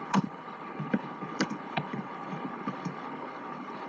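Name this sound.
computer keyboard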